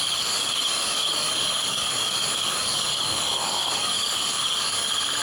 Wan Tsai South Campsite at midnight, Hong Kong, Sai Kung, 西貢 - Wan Tsai South Campsite at midnight
The campsite is located on Wan Tsai Peninsula in the Sai Kung West Country Park (Wan Tsai Extension), next to the Long Harbour (Tai Tan Hoi). You can feel the birds and insect orchestra at 4 a.m. alongside with some snoring of campers in the recording.
營地位於西頁西郊野公園灣仔擴建部分內的灣仔半島，鄰近大灘海。你可以聽到深夜四時的昆蟲雀鳥交響樂，加入一些營友的鼻鼾聲。
#Night, #Cricket, #Campsite, #Snoring, #Bird
2 July, 04:00